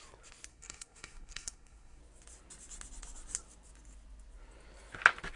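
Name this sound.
sanding stick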